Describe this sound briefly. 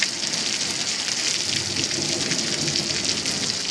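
Heavy downpour in a summer thunderstorm: a steady hiss of rain.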